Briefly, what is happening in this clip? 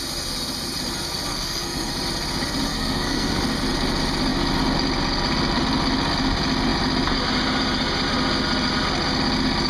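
Portable band sawmill running: a small engine drives the band blade.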